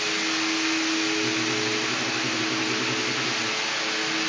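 Electric floor polishing machine for marble running steadily: a constant motor hum over an even rushing hiss.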